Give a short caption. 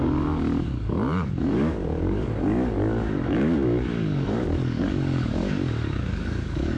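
KTM motocross bike's engine revving hard and backing off over and over.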